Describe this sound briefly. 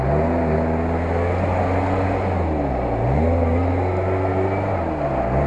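Lada Niva engine revving up and falling back several times while the car churns, wheels spinning, through deep mud.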